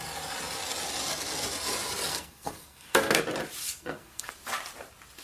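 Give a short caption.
A utility knife shaving a taper along the edge of a drywall piece.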